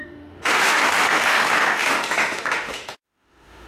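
The last flute note dies away, then applause from a group of people runs for about two and a half seconds, fading, before cutting off abruptly.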